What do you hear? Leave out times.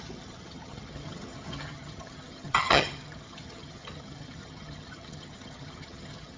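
A spoon knocking and scraping against dishes.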